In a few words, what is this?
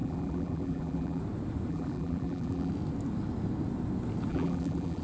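cat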